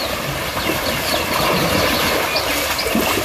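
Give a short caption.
Pond water sloshing and stirring as elephants wade around a stuck tractor.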